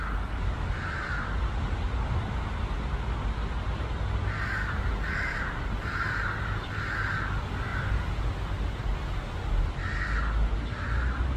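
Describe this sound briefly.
A crow cawing in runs of short, evenly spaced caws.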